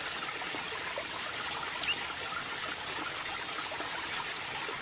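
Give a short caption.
Steady running water trickling.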